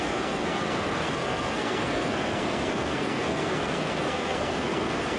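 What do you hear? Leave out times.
Steady rush of river water spilling over a low concrete weir and running past.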